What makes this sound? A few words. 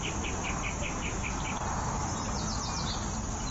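stream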